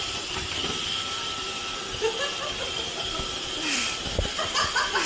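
Robot vacuum cleaner running with a steady whirring hiss and a faint high whine as it carries a cat, with a few short knocks near the end.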